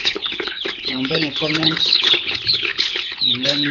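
A flock of young Kuroiler chickens peeping and cheeping without a break, many short high chirps overlapping.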